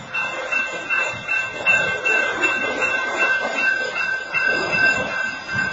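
Railroad crossing bell ringing faintly and repeatedly, about two strikes a second, at a blocked crossing.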